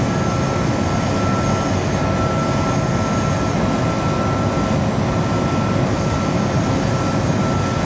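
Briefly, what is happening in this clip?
Steady, loud drone of factory machinery on a plant floor: a dense rush of mechanical noise with a constant whine held at two pitches, unchanging throughout.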